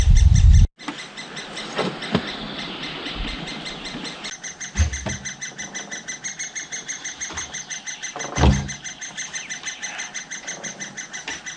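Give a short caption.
Woodpecker calling.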